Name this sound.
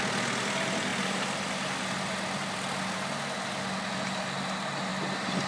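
tractor engine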